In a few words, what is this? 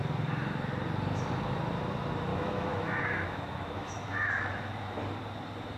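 bird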